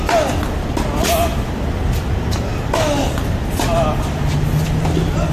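A tennis ball bouncing a few times on a hard court, each bounce a short sharp knock, at irregular gaps. Brief bits of voices come and go in between.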